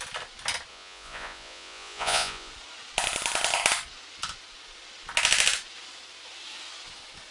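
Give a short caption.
Power tool fastening wooden furring strips to a concrete garage wall in a dozen or so short, loud bursts spread unevenly.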